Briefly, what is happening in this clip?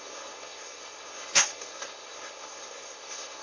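Steady cabin hum inside an Airbus A380 taxiing after landing, broken by three sharp clicks or clatters.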